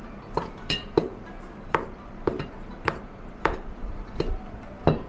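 A metal spoon clinking against a stainless steel bowl while chicken pieces are tossed in flour: about ten sharp, lightly ringing clinks, roughly two a second.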